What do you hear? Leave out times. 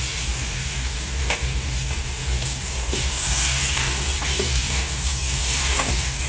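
Fried rice sizzling steadily in a small electric frying pan, with a plastic spatula stirring and scraping the rice now and then, over a steady low hum.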